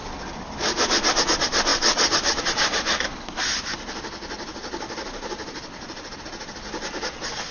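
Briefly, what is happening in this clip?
Graphite pencil shading on sketchbook paper.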